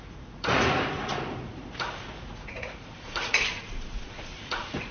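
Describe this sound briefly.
Clicks and clanks of clamp-on heat lamps with aluminium reflector domes being handled.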